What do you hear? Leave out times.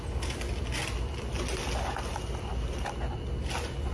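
Someone eating French fries and handling the paper fry carton.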